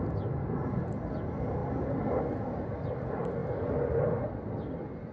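Aircraft engine noise from a plane flying overhead: a steady rumble that swells and eases a little in level.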